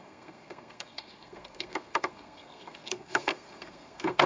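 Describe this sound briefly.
Irregular small clicks and scrapes of a small screwdriver and fingers against the plastic pump housing and rubber O-rings, as the old O-rings are pried off the pump outlet and new ones are fitted.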